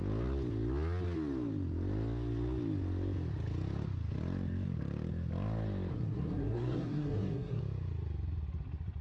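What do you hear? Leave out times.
Trail motorcycle engine revving up and down over and over as the throttle is worked.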